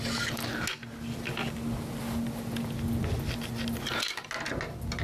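Handling noise: a plastic layout ruler and marker rubbing and tapping against a bowling ball as a line is drawn on it, with small scattered clicks and one sharper knock about a second in. A faint steady hum lies under it and stops about three-quarters of the way through.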